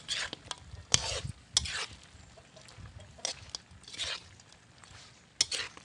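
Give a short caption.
A metal ladle stirring chunks of duck in a large aluminium wok, scraping and clinking against the pan in many short knocks.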